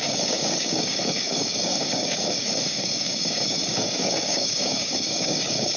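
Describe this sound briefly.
Oxyacetylene welding torch flame hissing steadily while it melts a weld pool on a steel tube.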